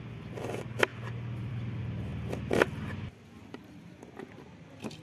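Kitchen knife slicing onion on a wooden chopping board: a few sharp knocks of the blade on the board, then the slices scraped up along the board on the blade. Under it a steady low engine hum cuts off about three seconds in.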